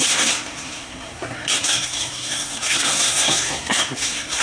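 Scattered light clicks and clatters on a wooden floor: a small hard part skittering and being batted about by a cat playing fetch, with a few louder knocks a couple of seconds in and near the end.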